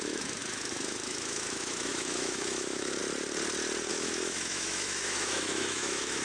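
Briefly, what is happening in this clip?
Motor scooters riding past in city street traffic, their small engines running, over a steady hum of traffic.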